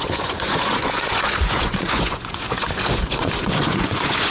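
Hands rummaging through a plastic storage tote of small items: irregular clattering, rustling and knocks.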